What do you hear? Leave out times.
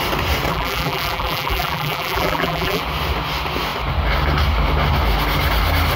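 Sandpaper rubbing back and forth along a wooden cane shaft, hand-sanding off the old varnish: a faint rasping over a steady low hum.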